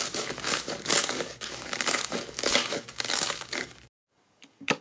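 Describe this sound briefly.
Slime pressed, squeezed and pulled by hand, giving quick clicks and pops.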